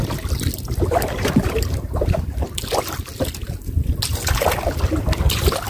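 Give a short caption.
Wind rumbling on the microphone over splashing water, with scattered short knocks and splashes.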